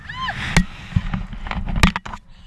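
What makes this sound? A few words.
wind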